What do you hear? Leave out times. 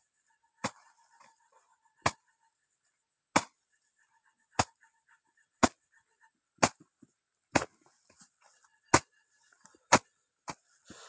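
A hand tool chopping into soil and weeds.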